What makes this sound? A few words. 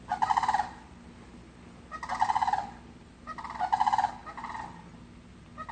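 crane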